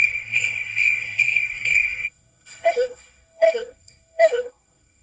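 Crickets chirping: a steady high trill that pulses about twice a second over a low hum, cut off abruptly about two seconds in. After it come three short, loud sounds, evenly spaced under a second apart, each dropping from one pitch to a lower one.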